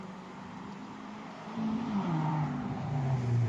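An engine hums at a steady pitch. From about one and a half seconds in it gets louder and its pitch drops in several steps.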